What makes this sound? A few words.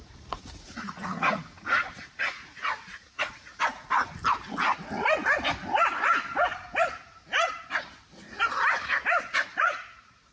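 dog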